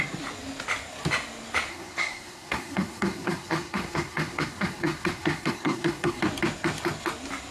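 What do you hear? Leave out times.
Mallet tapping a wood-carving chisel into solid wood. First a few scattered taps.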